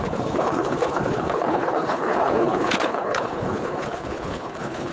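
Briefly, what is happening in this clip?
Skateboard wheels rolling on concrete and asphalt, with sharp clacks of the board popping and landing scattered through.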